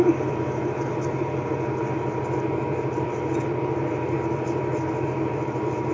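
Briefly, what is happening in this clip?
Felt marker rubbing in short, repeated strokes across a tile as it is coloured in, faint over a steady background hum.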